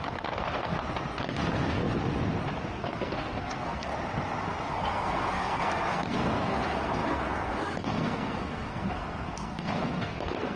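Aerial fireworks shells bursting: sharp bangs at irregular intervals, a few seconds apart, with several in quick succession near the end, over a steady wash of noise.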